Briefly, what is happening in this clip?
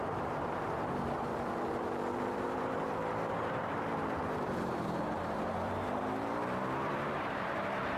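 V-twin motorcycle engine running under way, its revs rising and falling again and again as the bike works through curves, with steady wind and road noise.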